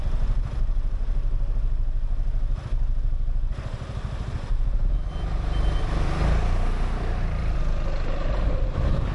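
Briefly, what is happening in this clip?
Gilera Fuoco three-wheeled scooter's single-cylinder engine running on the move, with road noise.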